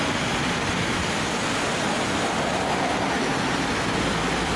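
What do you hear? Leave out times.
Steady hiss of rain and tyres on a wet road as a column of emergency vehicles drives past.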